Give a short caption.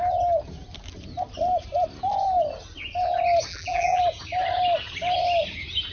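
Birds calling.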